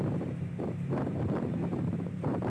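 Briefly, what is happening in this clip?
Steady low drone of a passenger ferry's engines, with wind buffeting the microphone in uneven gusts.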